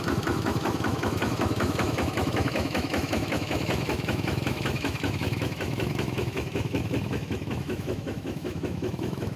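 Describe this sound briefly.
Single-cylinder diesel engine of a two-wheel walking tractor chugging with a rapid, even beat as it hauls a trailer loaded with sawn timber. It grows gradually fainter as it pulls away.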